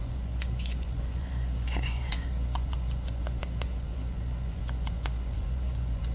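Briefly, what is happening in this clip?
Small handling sounds of paper and craft tools on a tabletop: scattered short clicks and taps.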